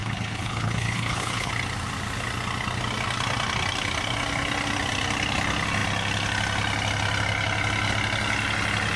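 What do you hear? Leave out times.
Cargo boat's engine running hard as the boat pushes upstream through a sluice gate against a strong current, growing louder as the boat draws close and passes. Water rushes and churns around the hull.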